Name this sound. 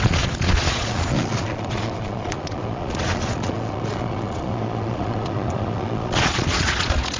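paper wrapper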